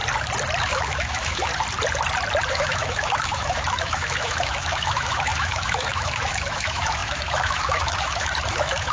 Soundscapes > Nature
r19 babbling brook
Field Recording. Babbling brook. North Georgia woods on rural/suburban property. Recorded on iPhone 11, version 16.2 using Voice Memos application. No additional microphones or buffers or anything used in recording. No edits or modifications. Pure nature.